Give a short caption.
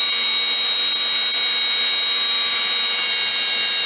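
Bench grinder running while a corroded winch motor armature is held against its wheel to clean the rust off.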